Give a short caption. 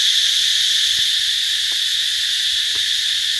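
Steady, high-pitched drone of a forest insect chorus.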